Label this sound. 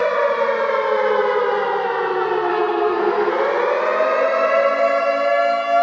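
siren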